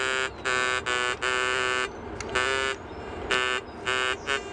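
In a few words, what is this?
metal detector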